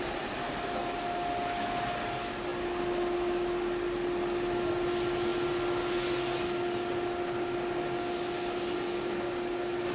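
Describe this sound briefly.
Small electric inflation blower switched on.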